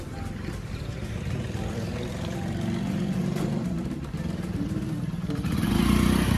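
An engine running steadily, growing louder about six seconds in.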